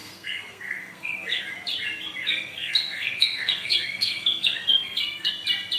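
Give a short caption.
Caged yellow-fronted canary (kutilang sutra) singing loudly in long phrases of rapid chirping notes.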